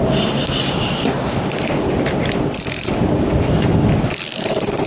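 Close handling noises: scattered light clicks and two short rustling scrapes, one about three seconds in and one near the end with a quick run of clicks.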